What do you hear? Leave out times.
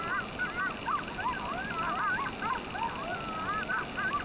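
A pack of coyotes howling and yipping together, many faint calls wavering up and down in pitch and overlapping.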